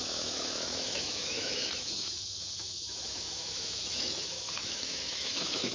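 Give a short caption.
Steady high-pitched chorus of night insects.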